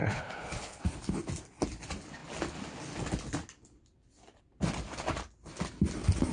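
Cardboard box and its packing being handled and rummaged through: rustling and crinkling with a couple of short pauses, and a few dull knocks near the end as items are lifted out.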